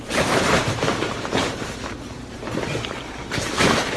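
Osprey Mira AG 34 hiking backpack's fabric rustling and swishing as it is handled and packed, in several bursts, the loudest near the start and near the end.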